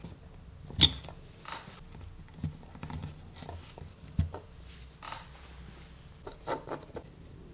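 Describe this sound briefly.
Small tools and wires handled on a workbench as wires are soldered and screwed into a regulator board's screw terminal: scattered sharp clicks and taps.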